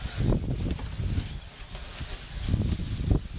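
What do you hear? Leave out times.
Electric 1/8-scale RC off-road buggies running on a dirt track, with uneven low rumble from wind on the microphone.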